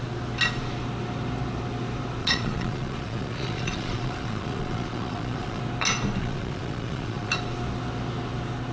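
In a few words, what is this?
lathe chuck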